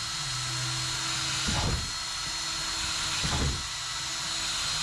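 Cordless drill boring holes through the plastic wall of a garbage can, the motor running in three spells of about a second and a half with a brief louder burst between spells. These are the pairs of holes drilled on each side of a crack so it can be stitched shut with zip ties.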